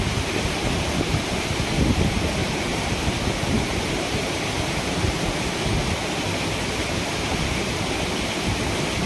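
Steady rush of a small mountain waterfall and its stream, an even noise with no break.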